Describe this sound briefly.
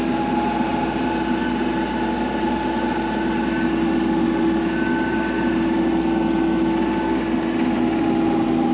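Manitou telehandler's diesel engine running, heard from inside the cab.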